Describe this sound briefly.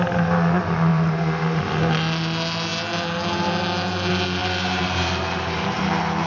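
Classic Mini race cars' four-cylinder engines running hard around the circuit, the engine notes rising and falling several times as cars go by and change gear.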